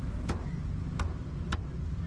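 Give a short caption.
Heavy cleaver chopping crispy roast pork on a thick round wooden chopping block.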